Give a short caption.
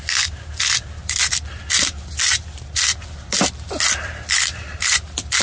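Hand-twisted salt grinder grinding coarse pink rock salt.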